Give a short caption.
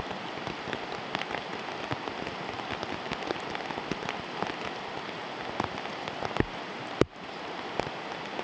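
Steady rain falling.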